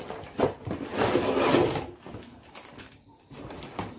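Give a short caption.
Cardboard packaging box being opened and plastic-wrapped casseroles pulled out of it: rustling and crinkling of cardboard and plastic film.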